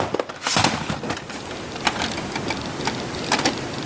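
A handful of sharp clicks and knocks, the loudest a little under a second in, from plastic VHS cassettes and cases being handled and set down on a wooden surface.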